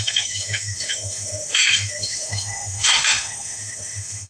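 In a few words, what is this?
tongs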